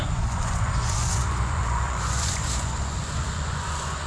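Outdoor ambience: a steady low rumble of wind on the microphone, with faint rustling about a second in and again a little past two seconds.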